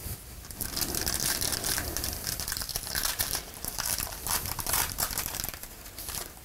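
Foil wrapper of a 2017 Spectra Football card pack being torn open by hand, a run of crinkling crackles and sharp rips that is loudest in the middle and fades as the cards are slid out.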